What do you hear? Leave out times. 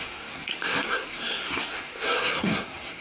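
A man breathing hard as he moves through a cave, with irregular rustling of clothing and gear and short scuffs and knocks against rock and sand.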